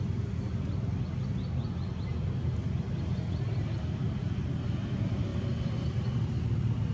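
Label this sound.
ambient rumble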